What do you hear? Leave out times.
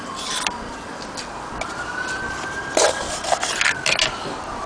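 A distant siren slowly wailing up and down, about two full rises and falls, under scattered clicks and knocks from the machine being handled.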